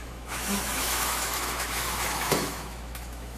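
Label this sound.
air noise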